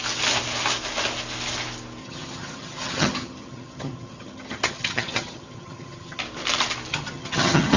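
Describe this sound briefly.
Plastic and paper drapes and packaging crinkling and rustling in short bunches as used catheter-kit supplies are gathered up and thrown away.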